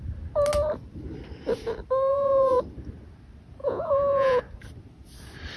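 Domestic cat meowing three times, complaining at being held for a nail trim. The middle meow is held at a steady pitch.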